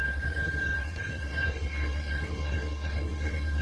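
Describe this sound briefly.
GO Transit bilevel commuter coaches rolling past.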